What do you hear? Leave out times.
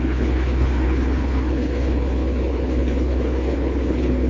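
Diesel engine of a John Deere 17D mini excavator running steadily while it digs.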